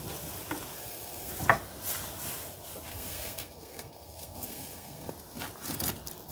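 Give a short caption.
Handling at a ceramic kamado charcoal grill as eggplants go onto the grate.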